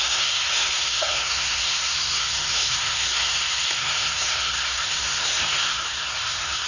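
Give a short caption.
Stir-fry of ground chicken, eggplant and bell peppers sizzling steadily in an electric skillet while being stirred with a slotted spatula, which clicks against the pan a few times.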